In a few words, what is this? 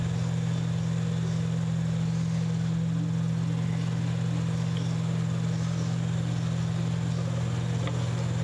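sanding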